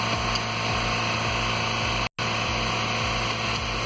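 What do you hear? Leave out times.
Steady mechanical running noise with a low hum and a hiss, heard inside a car's cabin.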